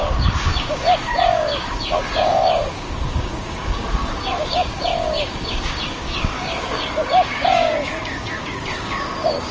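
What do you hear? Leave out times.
Spotted doves cooing.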